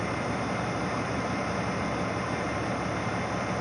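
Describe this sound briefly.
Heavy diesel machinery running steadily, an even engine drone with a hiss over it and no change in level.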